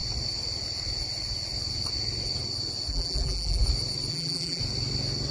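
Steady, high-pitched droning of insects, with a low rumble of wind on the microphone underneath.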